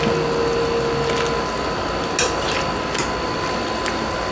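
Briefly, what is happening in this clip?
Long metal spoon stirring chicken and sauce in a stoneware crock pot insert, with scattered clinks and knocks of the spoon against the crock, as cornstarch slurry is stirred in to thicken the sauce.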